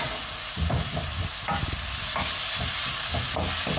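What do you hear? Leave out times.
Chopped onions and leek sizzling in a non-stick frying pan as they soften, while a wooden spoon stirs them, scraping and knocking against the pan at irregular intervals.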